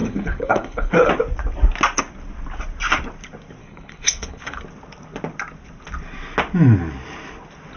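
Scattered clicks and knocks of hard objects being handled, with a short pitched sound that slides steeply down about seven seconds in.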